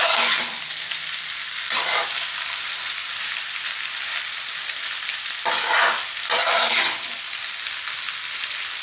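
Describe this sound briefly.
Noodles and vegetables sizzling steadily in a frying pan over a high flame, with a metal spatula scraping and tossing them in irregular strokes.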